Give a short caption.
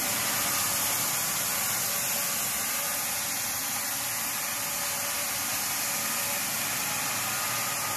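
Walk-behind floor scrubber running, its vacuum motor giving a steady hum and whine as the squeegee picks up water from a concrete floor.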